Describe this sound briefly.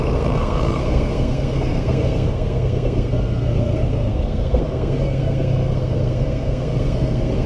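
Yamaha R3 parallel-twin engine running under way with heavy wind noise on the microphone. The engine pitch rises and falls as the throttle is worked through the curves.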